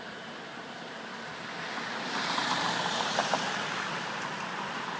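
Road traffic noise that swells about two seconds in as a vehicle passes, then holds steady.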